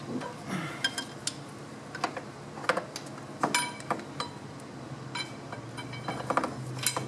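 Irregular metallic clinks and clicks of a socket and wrench on bolts in the engine of a 6.5 turbo diesel, a few of the knocks ringing briefly.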